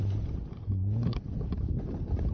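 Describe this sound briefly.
Wind buffeting the camera's microphones.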